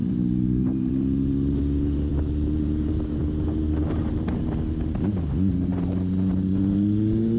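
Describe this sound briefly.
Motorcycle engine heard from the rider's seat while riding.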